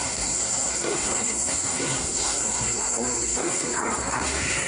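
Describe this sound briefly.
Steady high-pitched insect chirring, likely crickets, with faint scattered footsteps and rustles.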